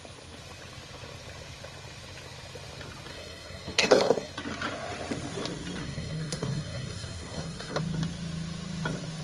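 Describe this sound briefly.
Plantains frying in lard in a metal pan, a steady bubbling sizzle.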